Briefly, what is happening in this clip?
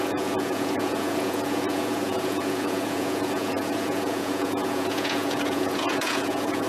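Index B30 automatic screw machine running through its cutting cycle on brass stock, a steady mechanical hum under a flood of cutting oil.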